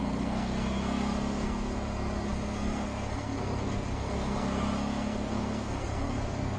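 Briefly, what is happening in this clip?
Suzuki V-Strom 650's V-twin engine running under way, its pitch rising and falling with the throttle, over a rush of wind and gravel noise.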